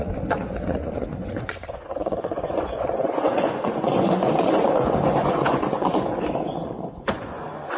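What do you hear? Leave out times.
Skateboard wheels rolling over concrete and brick paving, with several sharp clacks of boards popping and landing.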